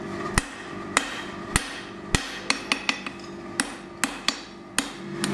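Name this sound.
hammer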